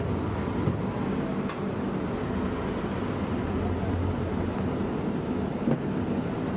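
A steady mechanical rumble with a hiss over it, and a few faint soft knocks about a second in and again near the end.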